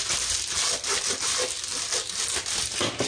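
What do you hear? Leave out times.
Plastic bubble mailer being opened: crinkling and tearing of the plastic packaging.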